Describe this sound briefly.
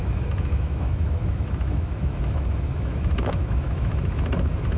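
Cabin running noise of a 211 series electric train on the move: a steady low rumble of wheels on rail, with a few sharp clicks scattered through it.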